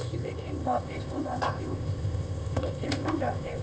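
Onion and tomato sizzling in a frying pan over a steady low hum, with the clinks and scrapes of a stainless-steel spice box being moved. A sharp metal clank comes about one and a half seconds in, and a smaller one a little after three seconds.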